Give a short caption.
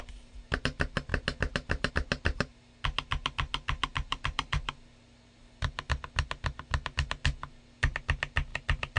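Typing on a HelloGanss HS98T Pro mechanical keyboard fitted with Kailh Cream Pro linear switches and double-shot Cherry-profile PBT keycaps.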